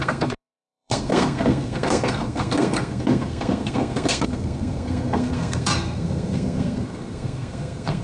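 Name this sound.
screwdriver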